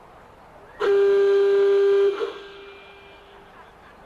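One long, steady horn blast, lasting just over a second and starting about a second in, typical of the signal that tells a showjumper to begin the round. It cuts off sharply and echoes briefly over the arena's background noise.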